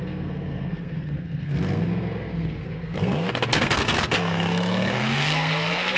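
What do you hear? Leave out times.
Ford Mustang 5.0 V8 running loudly and steadily as it rolls up to the line.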